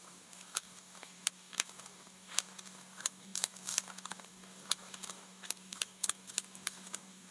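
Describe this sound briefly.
Pressure flaking of a flint arrowhead.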